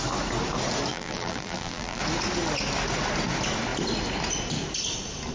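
Badminton doubles rally: rackets striking the shuttlecock in sharp smacks every second or so, mixed with players' shoes stepping and squeaking on a wooden court.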